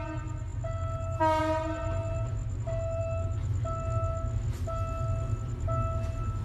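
Diesel locomotive DEL 917 sounding its horn: one loud blast ending just under half a second in and a second, shorter blast about one and a half seconds in, over the low rumble of its engine. Through it a level-crossing warning signal beeps about once a second.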